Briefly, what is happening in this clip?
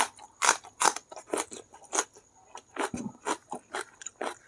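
Chewing and crunching of crispy Kentucky-style fried chicken (ayam geprek) with sambal and rice, eaten by hand: a run of irregular crunchy bites.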